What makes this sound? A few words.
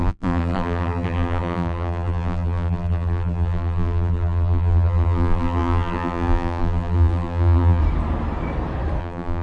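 traffic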